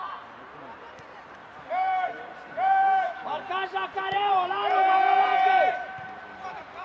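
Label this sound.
shouting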